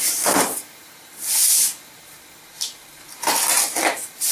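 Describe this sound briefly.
A cardboard shipping box being handled and its packing tape slit with a knife.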